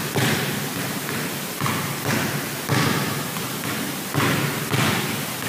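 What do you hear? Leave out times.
Basketball dribbled low on a hardwood gym floor.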